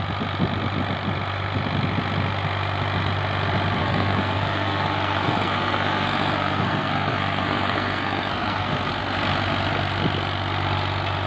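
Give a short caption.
Ford 4000 tractor's three-cylinder engine running steadily under load as it pulls a ridger through ploughed soil, growing louder as the tractor approaches.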